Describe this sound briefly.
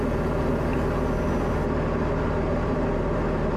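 Steady drone of a Diamond DA40's engine and propeller heard from inside the cabin, holding an even pitch and level, with the aircraft in slow flight near 55 knots.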